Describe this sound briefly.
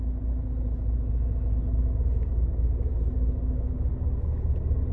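Mercedes-Benz Tourismo coach's diesel engine idling, a steady low rumble heard from inside the passenger cabin, with a faint beeping that comes and goes.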